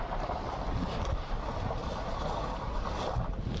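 A vehicle driving slowly on a gravel road, heard from inside the cab: a steady rumble of engine and tyre noise.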